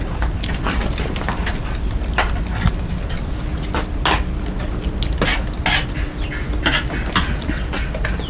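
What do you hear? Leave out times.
Metal utensil clinking and scraping against a steel wok as vegetable stew is stirred, in scattered, irregular clinks.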